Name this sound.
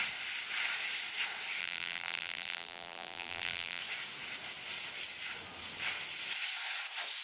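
compressed air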